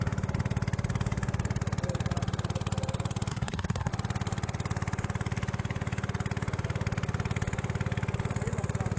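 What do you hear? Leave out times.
A small boat's motor running steadily at a constant speed as the long, narrow wooden boat moves along the river.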